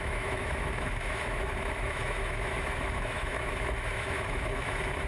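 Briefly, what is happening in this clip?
Motorcycle cruising at a steady highway speed: its engine running at constant revs under a steady rush of wind and road noise.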